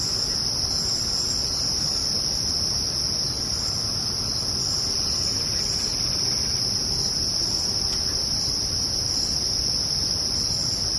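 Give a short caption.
A chorus of crickets trilling steadily through a summer night: one continuous high-pitched tone, a fainter even higher tone above it, and an uneven pulsing layer between them, over a low background rumble.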